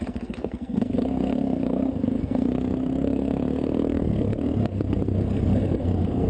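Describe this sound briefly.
Dirt bike engine running as the bike is ridden along a rough trail, its pitch rising and falling with the throttle. It is heard close up from a helmet-mounted camera.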